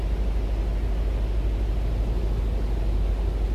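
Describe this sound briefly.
Steady rush of breaking surf with heavy wind rumble on the microphone.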